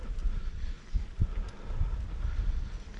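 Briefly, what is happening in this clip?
Wind buffeting the microphone over the rumble of a mountain bike rolling on a rough dirt road, with frequent small knocks and rattles as it goes over bumps.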